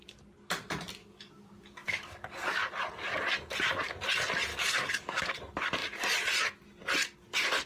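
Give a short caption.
Metal spoon stirring and scraping thick cornbread batter in a plastic mixing bowl, working in added flour.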